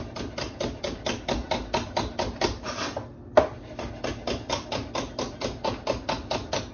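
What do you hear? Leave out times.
Kitchen knife chopping rhubarb stalks into thin slices on a plastic cutting board.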